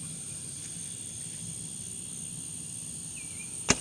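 A longbow shot: a single sharp snap of the bowstring as the arrow is released, near the end.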